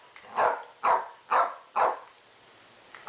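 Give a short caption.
Terrier barking at the spray of a garden hose.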